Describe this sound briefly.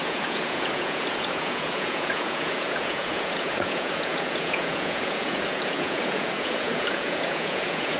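Shallow rocky brook trickling over stones: a steady, even rush of running water with scattered small drips and ticks, and one sharp click late on.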